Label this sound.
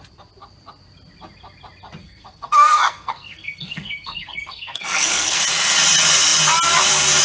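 rooster, circular saw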